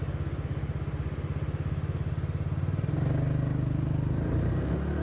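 Honda Biz scooter's single-cylinder four-stroke engine idling with an even, rapid pulse, then revving up about three seconds in as it pulls away in first gear.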